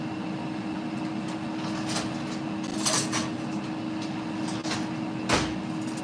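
Air fryer fan humming steadily, with a few knocks and clatters of kitchenware being handled; the loudest knock comes about five seconds in.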